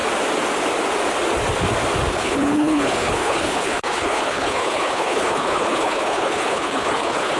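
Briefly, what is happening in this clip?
Steady rushing of flowing river water.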